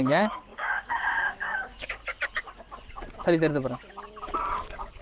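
Country chickens (native Indian fowl) calling: two drawn-out calls, one about half a second in and another near the end.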